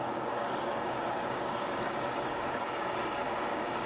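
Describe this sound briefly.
Handheld gas torch burning with a steady rushing hiss as it heats an aluminum miter saw fence to melt aluminum brazing rod into a crack.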